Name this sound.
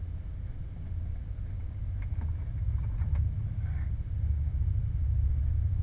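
rumble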